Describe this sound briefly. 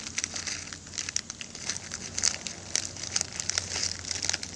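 Hands kneading and squeezing a soft carp-bait dough of bread, egg and milk powder, with irregular crinkling, crackling and sharp clicks; the mix is still too soft and more is being worked in.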